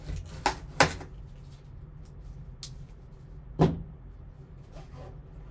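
Cardboard trading-card box being handled as its seals are slit with a cutting tool and the lid is worked free: a few sharp taps and knocks, the loudest about half a second in and about three and a half seconds in.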